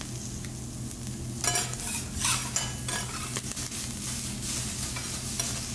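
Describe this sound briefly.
Pieces of abalone sizzling on a hot teppanyaki steel griddle.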